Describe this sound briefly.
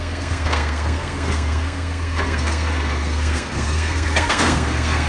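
Autocar refuse truck's engine running steadily at the curb while its New Way Sidewinder automated side-loader arm grabs a wheeled trash cart, empties it into the hopper and sets it back down, with several clanks of the cart and arm.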